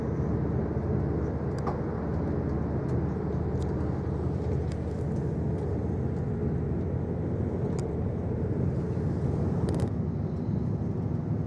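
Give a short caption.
Inside a diesel passenger train's carriage: the underfloor diesel engine running under power and the wheels rumbling steadily on the rails as the train leaves a station and gathers speed, with a few faint clicks from the track.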